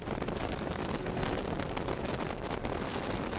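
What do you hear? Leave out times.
Arctic Cat Wildcat 1000 side-by-side's V-twin engine running at speed on a dirt track, mixed with tyre noise and wind buffeting the microphone. Steady throughout, with the engine note swelling now and then.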